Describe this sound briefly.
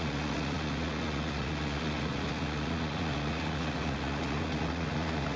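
Diesel engines of a Volvo EC210 excavator and a Komatsu D30 crawler dozer running steadily under working load while moving dirt.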